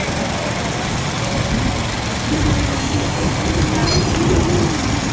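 Engines of wooden fishing boats running steadily at low revs as the boats berth, with indistinct voices of people around the harbour rising in the middle.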